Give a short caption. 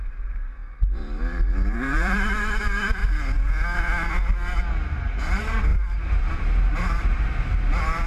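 Kawasaki KX85 single-cylinder two-stroke dirt bike engine revving hard under way. The pitch climbs again and again as the bike accelerates through the gears, and it dips briefly several times as the throttle is shut off.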